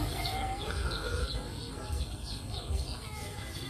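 Farmyard ambience of birds chirping, a steady run of quick high chirps several a second, with chickens clucking faintly in the background.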